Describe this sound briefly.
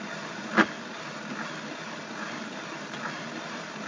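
Bissell SpotBot Pet portable carpet spot cleaner running its hands-free cleaning cycle, a steady motor hum.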